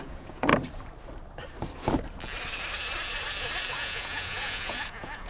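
Fishing reel buzzing steadily as line is pulled off against the drag, starting about two and a half seconds in and breaking off briefly near the end: a fish running with the line. A few light knocks come before it.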